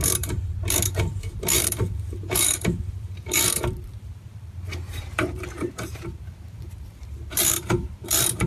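Hand socket ratchet clicking in repeated short strokes as bolts are worked on behind a drum brake backing plate. There are six strokes, a pause of a few seconds, then four more near the end.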